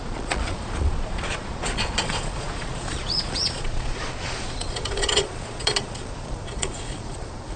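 Clothes pegs and rubber gloves clicking and rustling against a metal drying rack as the gloves are hung up. A bird chirps twice about three and a half seconds in.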